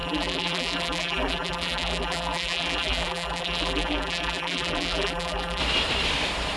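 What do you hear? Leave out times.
NOHAB 100-series diesel railcar running along the line: a steady engine and rolling noise, with repeated clicks of the wheels over rail joints.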